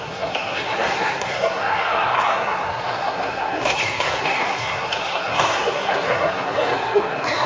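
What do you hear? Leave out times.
Badminton rackets striking shuttlecocks and players' shoes on the court, irregular sharp hits over a background of voices, echoing in a large hall.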